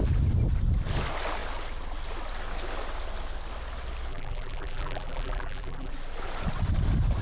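Wind buffeting the microphone on a sailboat's deck, dropping away about a second in to the quieter steady background of the boat's cabin with a low hum. A few soft bumps come near the end.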